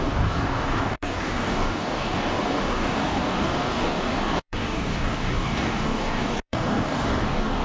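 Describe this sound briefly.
Steady road noise of a moving car heard from inside the cabin, tyre and engine noise without a break in pitch. Six short drops to silence come at the joins between clips.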